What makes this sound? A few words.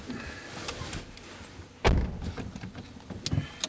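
car engine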